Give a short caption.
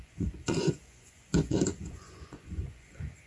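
Small metal hand tools being handled around an aluminium carburetor body on a workbench: scattered light clicks and clinks with soft handling noise between them.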